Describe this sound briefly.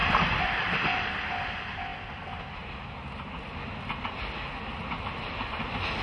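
Two-car KiHa 40 series diesel railcar train passing close by and rolling away.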